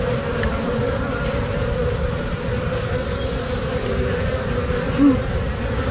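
Steady buzzing hum of a mass of honeybees clustered on comb in a hive frame, from a calm colony. About four and a half seconds in there is one brief, louder hum, such as a single bee close by.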